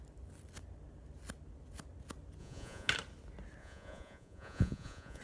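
Blue slime being squeezed and kneaded by hand, giving irregular sharp clicks and pops, loudest about three seconds in, with a dull thump a little before the end.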